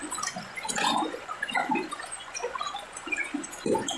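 Water sloshing and dripping as a round wooden gold pan is swirled and tilted in shallow river water, with irregular small splashes, a few louder ones about one second and about four seconds in.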